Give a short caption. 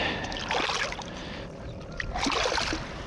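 Water splashing and sloshing against a kayak's side as a snook is released by hand and swims off.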